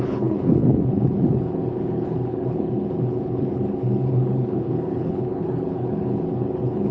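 Airbrush air compressor running with a steady low hum. A short hiss of air from the airbrush comes at the very start, and a brief louder wavering rumble about half a second in.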